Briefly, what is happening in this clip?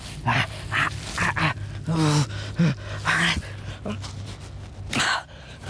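A man's short, pained groans and whimpering cries, broken up by loud, gasping breaths.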